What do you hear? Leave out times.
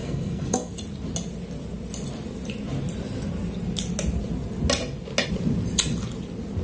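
Metal spoon and fork clinking and scraping on a ceramic plate during eating, in about a dozen scattered sharp clicks over a steady low hum.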